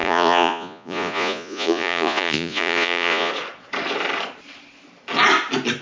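Corgi puppy batting and biting a spring door stop on the baseboard, setting the spring twanging in about five short bursts.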